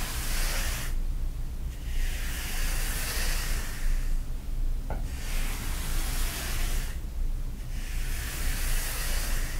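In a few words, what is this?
sand rake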